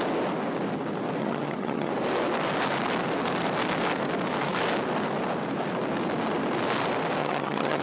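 Loud, steady wind rush on the microphone of a camera filming from a moving car, mixed with the car's road noise.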